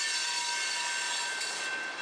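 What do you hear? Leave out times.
Cars of a long Norfolk Southern manifest freight train rolling past: tank cars, covered hoppers and autoracks, their wheels rumbling and clattering on the rails. A steady high-pitched wheel squeal rings on throughout.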